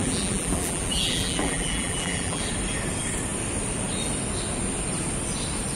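Outdoor background of a steady high-pitched insect trill over a low hiss, with a few short bird chirps about half a second in and again near the end.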